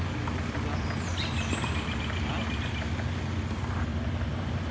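Steady outdoor background noise: a low rumble with scattered faint light taps, and a faint thin high tone about one and a half seconds in.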